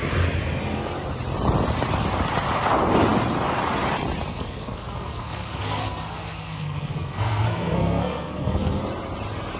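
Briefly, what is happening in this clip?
Sport motorcycle engines at speed, revving up again and again through the gears, with wind rushing over the microphone. The bikes are a 2022 Yamaha R7 being ridden on its rear wheel and the motorcycle that follows it.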